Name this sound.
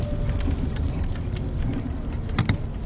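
bus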